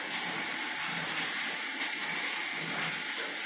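Steady noisy din of factory machinery in a mattress-spring plant, with no clear rhythm.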